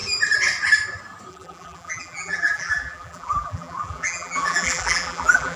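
Birds chirping outdoors in three short bouts of high, busy chirps about two seconds apart.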